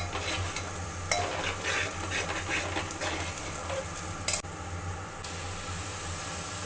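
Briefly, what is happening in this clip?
A spatula stirring and scraping rice, dal and vegetables frying in a pot, with light sizzling and scattered clicks of the spatula against the pot. A steady low hum runs underneath.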